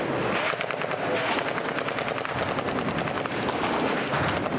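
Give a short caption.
Sustained heavy gunfire from machine guns and rifles in urban combat.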